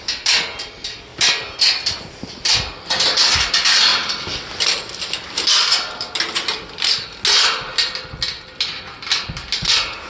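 Footsteps crunching over snow-dusted, frozen ground and straw, with the rustle of a coat. Near the end, a gate's metal chain clinks as it is handled.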